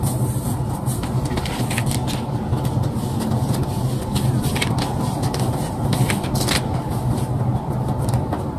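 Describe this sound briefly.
Hands rolling cinnamon-sugar-covered bread dough into a log on a tablecloth.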